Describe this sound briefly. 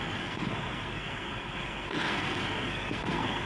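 Tennis rally on a grass court.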